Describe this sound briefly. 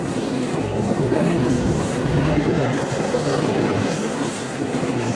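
CSX double-stack intermodal train's loaded well cars rolling past close by: a loud, steady rumble and rattle of steel wheels on the rails, with a few brief high-pitched wheel squeals and some clacks over the rail joints.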